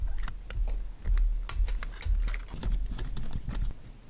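Light, irregular clicks and taps of small chassis parts being handled and fitted together by hand on a micro RC crawler.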